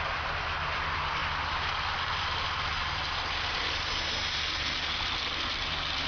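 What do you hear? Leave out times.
00 gauge model diesel locomotives with DCC sound decoders: a steady recorded diesel engine hum from their small speakers, with the rush of model wheels on the track.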